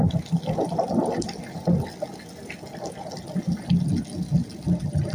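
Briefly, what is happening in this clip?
Storm wind gusting over the microphone.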